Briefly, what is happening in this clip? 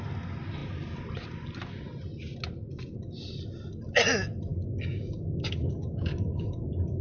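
Steady low road and engine rumble inside a moving car's cabin on a toll-road ramp.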